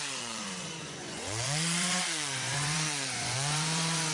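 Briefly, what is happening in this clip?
Two-stroke chainsaw cutting into a log on top of a log-house wall, its engine note rising and dipping over and over as the chain bites and eases off.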